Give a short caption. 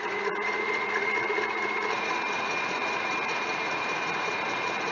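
KitchenAid stand mixer whipping egg whites with its wire whip, the motor whining steadily.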